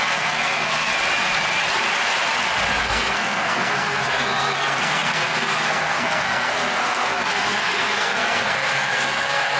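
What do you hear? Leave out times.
Baseball stadium crowd cheering and applauding a home run.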